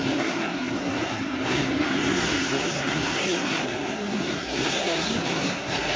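Several motocross bikes' engines revving at once as the riders race, their pitches rising and falling and overlapping.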